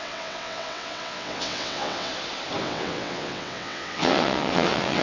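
Steady hall noise of an indoor diving pool. About four seconds in comes a sudden rush of splashing as two synchronized divers enter the water together from the 3 m springboards, easing off near the end.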